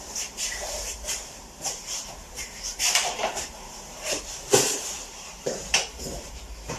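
Scattered knocks, clicks and rustling of someone handling things and moving about in a small room. One of the clicks is the room's wall light switch being flicked off.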